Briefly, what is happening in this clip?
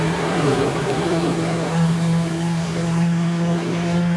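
EP09 electric locomotive and its passenger coaches passing close by at speed: a steady low hum with the noise of wheels on the rails.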